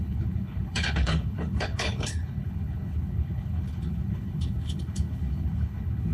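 Kitchen utensils clinking and knocking: a quick run of sharp clinks about a second in, then a few fainter taps, over a steady low hum.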